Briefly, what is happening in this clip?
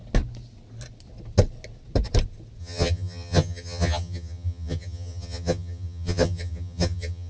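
Bench chisel paring a boxwood plane body by hand: a long run of short, crisp cutting strokes and small knocks.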